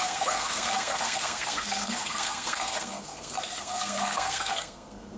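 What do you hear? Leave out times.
Kitchen tap running into a rice cooker's inner pot while rice is washed by hand.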